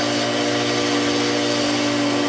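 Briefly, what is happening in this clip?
Steady electrical hum from the powered toy train layout.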